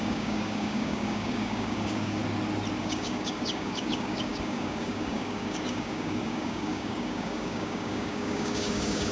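A black downy baby bird peeping: short high cheeps in quick runs, a few near the start, a run of about eight about three seconds in, a couple more later and another run near the end. A steady low hum runs underneath.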